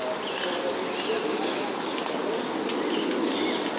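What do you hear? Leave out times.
A rose-ringed parakeet feeding on unripe pears in a pear tree: a scatter of sharp clicks and snaps.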